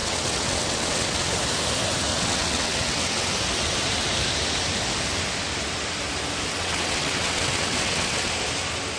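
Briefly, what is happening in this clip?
Water of the Semešnica waterfalls cascading over mossy rock steps: a steady rushing of falling water.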